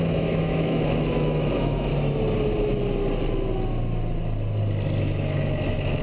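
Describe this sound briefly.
Kubota M8540 tractor's four-cylinder turbo diesel running steadily under load as it drives a front snowblower, heard from inside the cab. The engine note shifts in pitch a little now and then.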